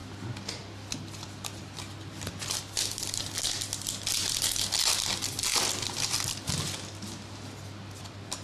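Foil wrapper of a trading card pack crinkling and tearing as it is ripped open, a run of crackly rustles and small snaps in the middle few seconds, over a faint low hum.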